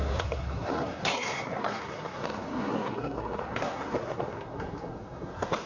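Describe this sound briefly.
Skateboard wheels rolling on concrete, broken by many sharp clacks and impacts of the board on the ground.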